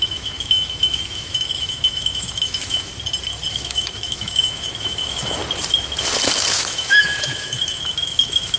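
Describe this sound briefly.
Beagles baying faintly in the distance as they run a rabbit.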